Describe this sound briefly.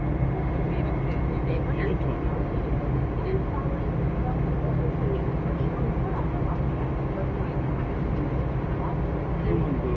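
Ferry engine running with a steady low drone throughout, under the chatter of a crowd of passengers on deck.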